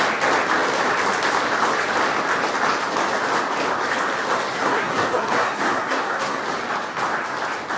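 Audience applauding, a dense steady clapping that eases off slightly near the end.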